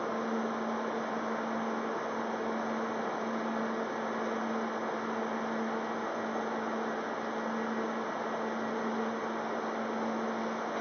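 Steady electrical hum, one constant low tone with a fainter overtone, over an even hiss; no passing-train noise stands out yet.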